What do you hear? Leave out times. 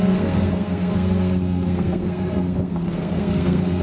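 DJI Phantom quadcopter's electric motors and propellers humming steadily in flight.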